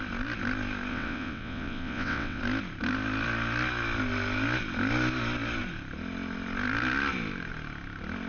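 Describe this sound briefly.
Yamaha YFZ450 quad's single-cylinder four-stroke engine revving up and down under hard riding, its pitch climbing and falling with each burst of throttle, with rattling from the machine.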